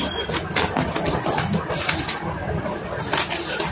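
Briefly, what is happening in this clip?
Sheet of paper being folded and creased by hand, with crisp rustles and scattered clicks as the fingers press it flat against a cloth-covered surface.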